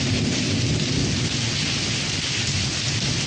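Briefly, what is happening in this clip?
Steady rain hissing on wet pavement.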